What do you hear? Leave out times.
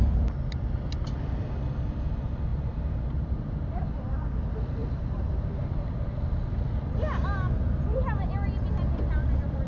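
Harley-Davidson Low Rider's V-twin engine idling with a steady low rumble.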